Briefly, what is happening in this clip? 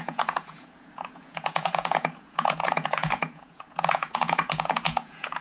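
Fast typing on a custom mechanical keyboard with lubed Gateron Black linear switches, PBT SA-profile keycaps and an aluminium plate.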